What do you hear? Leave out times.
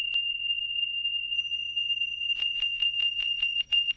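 A single high-pitched cockpit warning tone sounds over the low hum of the engine as the Lancair 360 lifts off.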